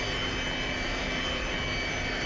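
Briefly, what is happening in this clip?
Electric hand mixer running steadily at a constant pitch, its beaters whisking whipped egg-and-sugar sponge cake batter as sifted flour is poured in.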